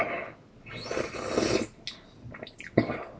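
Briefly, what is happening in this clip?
A person slurping soup from a bowl.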